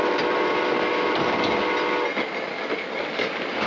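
Train horn sounding a steady chord for about two seconds over the clickety-clack of wheels on rail joints, with a loud knock near the end.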